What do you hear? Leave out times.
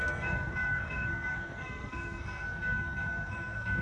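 CSX manifest freight train rolling past with a steady low rumble.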